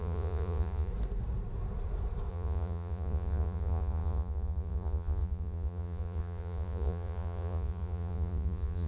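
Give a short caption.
Wind rushing over a GoPro's microphone on a bicycle ridden at racing speed, a loud, steady low rumble with tyre and road noise.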